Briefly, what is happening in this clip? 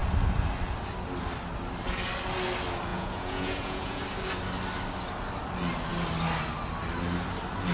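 Blade mCP X BL micro collective-pitch helicopter in flight: its brushless motor and spinning rotor give a high whine over a lower hum, both wavering and dipping as throttle and blade pitch change.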